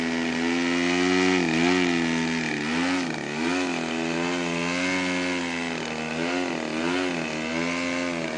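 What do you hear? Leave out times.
RC aerobatic plane's two-stroke gas engine and propeller in a nose-up prop-hang hover. The engine pitch rises and falls constantly as the throttle is worked to hold the plane in the hover.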